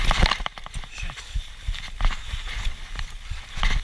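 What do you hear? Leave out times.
Specialized Turbo Levo electric mountain bike rattling and knocking as it rides fast over bumps and roots on a dirt trail, with a constant low rumble of wind buffeting the microphone.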